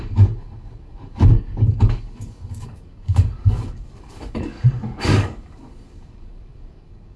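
Hand tools working a pine piece fitted to a wooden door: a string of about eight irregular sharp knocks and taps, the loudest about one and a half seconds in, with a longer scraping sound about five seconds in. The sounds stop about six seconds in.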